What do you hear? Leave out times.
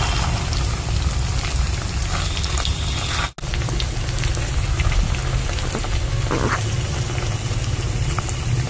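Puffed-rice sweet dough balls deep-frying in hot refined oil in a metal kadai: a steady sizzle and bubbling of the oil, with a few light clicks of a steel ladle against the pan.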